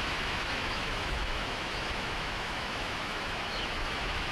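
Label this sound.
bird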